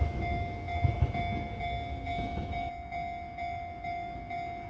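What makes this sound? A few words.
crossing bell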